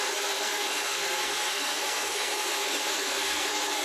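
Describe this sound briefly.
Handheld hair dryer running steadily, blowing a constant rush of air with a faint motor whine, as it dries and styles a freshly fitted hair piece in the finishing stage.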